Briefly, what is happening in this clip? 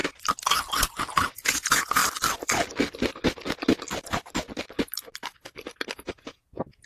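Close-miked mouth chewing and biting gummy jelly candy.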